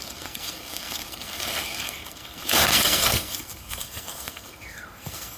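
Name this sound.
fish splash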